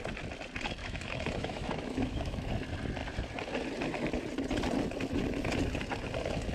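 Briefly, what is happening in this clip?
Orbea Occam full-suspension mountain bike riding over a dirt singletrack, heard from a body-worn action camera: a continuous low rumble of rolling tyres and wind on the microphone, with the bike rattling and clicking over the rough ground.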